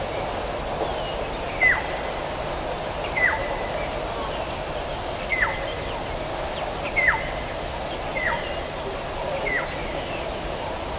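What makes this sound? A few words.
bird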